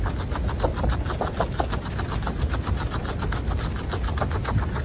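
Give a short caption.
Guinea pigs chewing fresh grass.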